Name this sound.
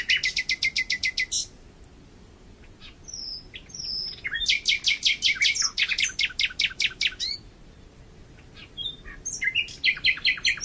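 songbird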